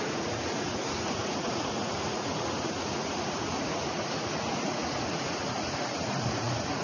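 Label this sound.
water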